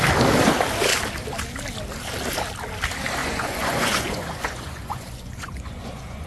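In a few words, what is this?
waves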